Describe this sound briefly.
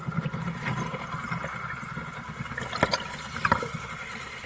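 Battery-powered rotating hull-cleaning brush churning and splashing water as it scrubs a heavily fouled boat hull, with a few sharp knocks.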